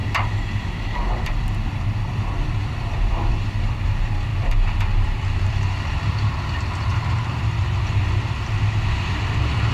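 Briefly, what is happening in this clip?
A low, steady engine idle.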